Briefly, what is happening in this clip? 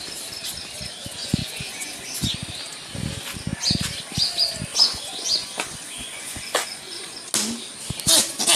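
Goats' hooves scuffing and knocking on a paved path as a buck mounts a doe, with small birds chirping in the background.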